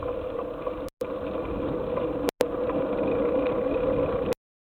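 Steady ride noise of a bicycle on a paved bike lane as picked up by the rider's camera, broken by several brief dropouts to silence, the longest near the end.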